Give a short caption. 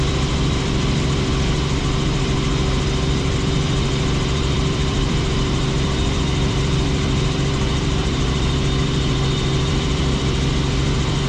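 Helicopter running: a loud, steady engine and rotor drone with a thin high whine over it.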